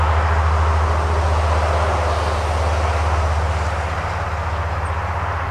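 New Holland T7060 tractor's six-cylinder diesel engine running steadily under the heavy load of pulling a reversible plough, a deep drone that eases off slightly in the second half.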